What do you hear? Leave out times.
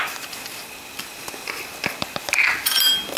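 Metal teaspoon clinking and scraping against a small glass jar while scooping out sodium acetate powder: a string of irregular sharp clinks, some with a short high ring.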